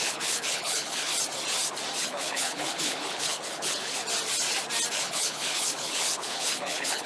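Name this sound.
scrubbing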